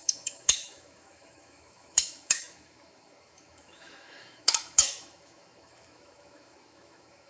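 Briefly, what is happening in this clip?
A metal scraper prying printed support material off a 3D printer's metal bed.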